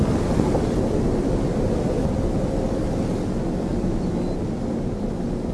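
A steady rushing noise like wind or surf, with a deep rumble underneath, holding level throughout.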